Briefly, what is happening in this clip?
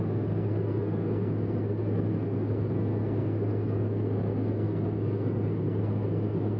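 Airliner cabin noise in flight: the steady, loud rush of the jet engines and airflow heard from a window seat.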